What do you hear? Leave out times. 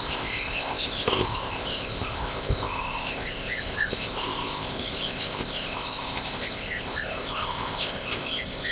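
Bushveld ambience.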